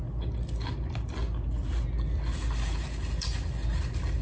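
A person chewing crunchy tortilla-chip nachos, with a few sharp crunches spread through.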